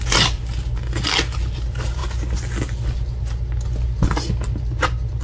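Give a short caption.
Protective plastic wrap and tape being torn and peeled off a new handbag.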